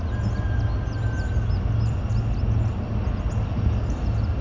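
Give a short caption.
Outdoor ambience.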